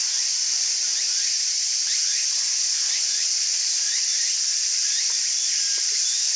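A steady high-pitched insect drone, with short rising chirps repeating about twice a second over it.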